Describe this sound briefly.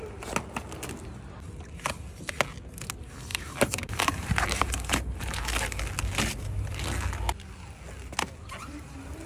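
Vinyl wrap film being peeled by hand off a truck's painted body panels, crackling and tearing in irregular bursts.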